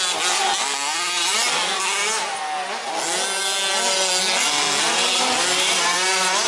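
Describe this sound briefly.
Several 1/5-scale 4WD remote-control race trucks' small two-stroke petrol engines, revving hard and easing off in turn so that their overlapping pitches keep rising and falling.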